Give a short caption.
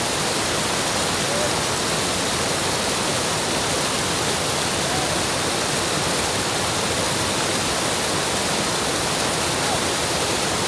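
Water spilling over a small concrete weir into a muddy stream: a steady, even rushing.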